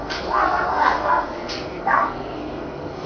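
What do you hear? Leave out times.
Dog barking.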